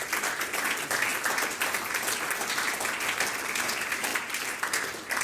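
Audience applauding, a dense patter of many hands clapping, cut off abruptly about five seconds in.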